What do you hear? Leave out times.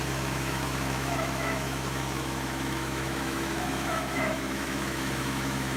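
Bowl cutter running as its bowl turns and its knives chop liver sausage mass: a steady machine hum.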